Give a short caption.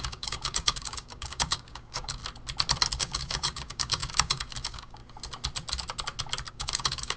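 Continuous typing on a Dolch Inet 386 keyboard: plate-mounted Cherry MX Blue switches clicking under thin doubleshot ABS keycaps, with a few short pauses.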